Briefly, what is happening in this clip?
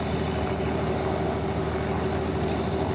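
Robinson R44 Raven helicopter running at ground idle on the pad with its main rotor turning.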